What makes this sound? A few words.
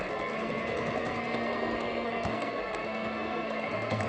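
hand mixer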